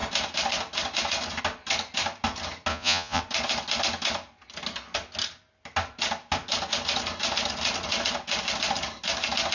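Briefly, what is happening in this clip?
Olympia SF Deluxe manual portable typewriter being typed on: rapid runs of sharp keystroke clacks as typebars strike the platen.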